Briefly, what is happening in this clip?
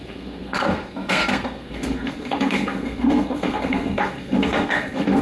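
Irregular clicks, taps and scrapes of a screwdriver and hands driving screws into the plastic housing of a refrigerator ice maker.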